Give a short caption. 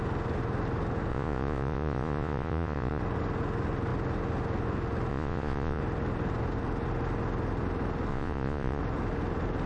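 Miniature ride-on locomotive, a replica Class 91, running along its track with a steady mechanical drive and wheel noise.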